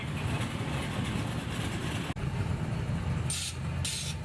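Engines of old vehicles running as they drive slowly past: first a vintage panel van, then, after an abrupt break, an old Ford pickup, with a steady low rumble. Two short hisses sound near the end.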